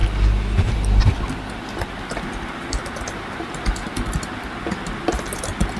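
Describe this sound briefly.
Typing on a computer keyboard: a run of quick, irregular key clicks.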